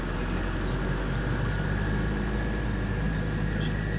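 Truck engine running steadily while driving, a low, even drone with road noise heard from inside the cab.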